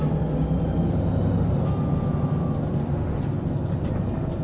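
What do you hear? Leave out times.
Volvo 7000A articulated city bus under way.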